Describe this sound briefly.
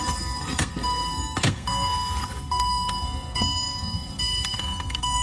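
A Range Rover Sport's warning chime beeping over and over at an even pace, over a steady low rumble from the car.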